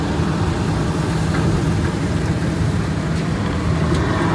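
A steady low mechanical hum, with a few faint ticks over it.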